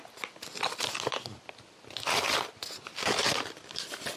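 Plastic freeze-dried meal pouch crinkling and rustling as it is pulled open and handled, in several short irregular bursts.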